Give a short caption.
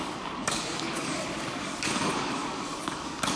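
Tennis balls struck by rackets and bouncing on an indoor hard court during a baseline rally: repeated sharp hits at an irregular pace, echoing in a large hall.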